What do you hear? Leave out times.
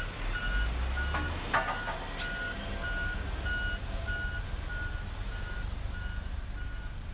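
Diesel engines of single-drum road rollers running with a steady low rumble.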